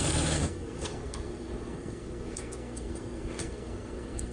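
Juki industrial sewing machine stitching in a quick run that stops about half a second in. After that comes a steady low hum with a few light clicks and ticks as the fabric is handled.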